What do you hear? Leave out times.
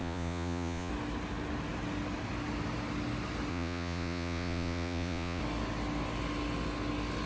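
Heat pump outdoor unit running in defrost mode: a steady hum with a broad rushing hiss over it, unchanging throughout.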